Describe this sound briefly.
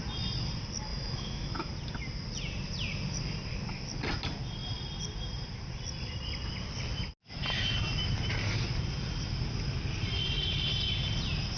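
Steady high-pitched insect buzzing over a low outdoor rumble, with short chirping calls now and then and a few faint knocks.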